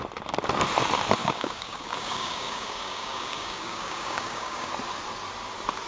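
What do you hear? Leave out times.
Rapeseed pouring out in a steady stream of small round seeds, a continuous hiss with a few short clicks.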